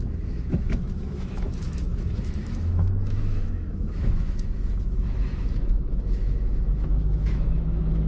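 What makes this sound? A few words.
car engine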